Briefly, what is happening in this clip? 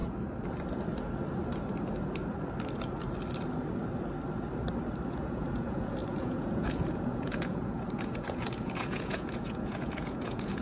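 A clear plastic snack wrapper crinkling and crackling in short, irregular bursts, handled over a desk.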